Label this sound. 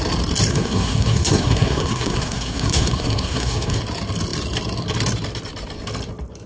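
spinning top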